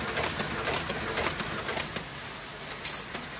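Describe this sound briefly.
Aster 180 book-sewing machine running, sewing printed signatures.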